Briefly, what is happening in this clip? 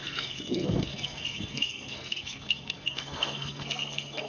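An Australian Terrier and larger dogs play-fighting, with a few short barks and a steady high jingling.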